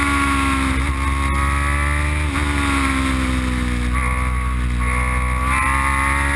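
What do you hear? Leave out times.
Open-cockpit race car engine heard from on board, its pitch repeatedly climbing under acceleration and dropping sharply a few times, over a steady rush of wind and road noise.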